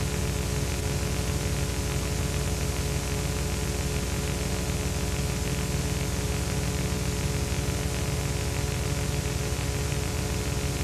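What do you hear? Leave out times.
Steady hiss with a low electrical hum and a few faint steady tones, unchanging throughout, with no other sound: the background noise of a soundless recording.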